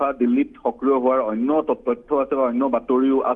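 Speech only: a person talking without a break, with short pauses between phrases.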